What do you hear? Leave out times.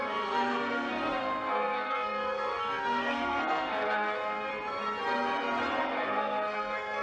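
Church tower bells rung in changes by a band pulling the ropes: a ring of bells struck one after another in a steady, continuous rhythm, the runs of strikes repeating row after row.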